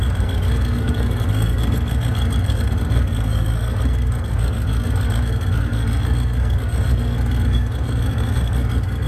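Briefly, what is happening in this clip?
Radical SR3's 1500cc engine idling steadily while the car stands still, heard from on board the car.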